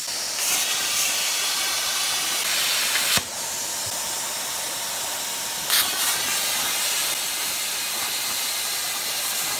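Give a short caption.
Plasma cutter cutting through steel wheel rims and plate.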